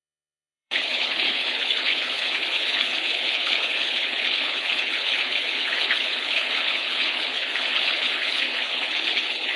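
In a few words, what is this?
rain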